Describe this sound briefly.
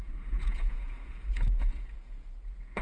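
Mountain bike descending a dirt trail, heard from a helmet-mounted camera: wind rumble on the microphone and tyre noise on dirt, with repeated sharp knocks and rattles from the bike over bumps and wooden features.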